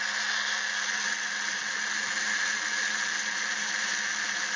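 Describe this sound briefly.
CNC router spindle running steadily with a high whine while its small end mill engraves letters into a wooden board.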